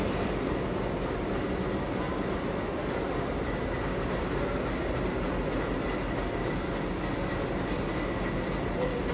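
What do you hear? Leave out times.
Tea-processing machinery on a CTC black-tea line running steadily: a conveyor carrying cut leaf and a rotating fermenting drum, giving a dense, continuous mechanical clatter over a steady hum.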